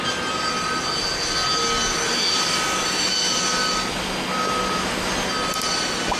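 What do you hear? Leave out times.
Construction-site machinery running steadily, with a reversing alarm beeping repeatedly over it.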